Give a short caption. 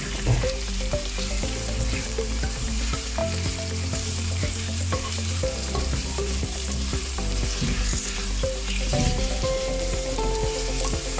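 Chicken pieces and sliced onions sizzling in oil in a clay pot, stirred with a wooden spatula that scrapes and knocks against the pot. A steady low hum runs underneath.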